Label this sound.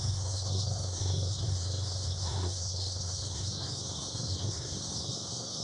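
cicadas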